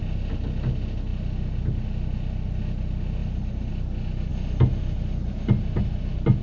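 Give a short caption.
Car engine idling steadily, a low even hum heard from inside the cabin.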